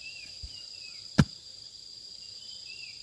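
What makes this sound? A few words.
chopping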